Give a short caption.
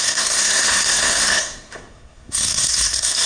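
Electric arc welding on steel: a steady crackling sizzle from the welding arc.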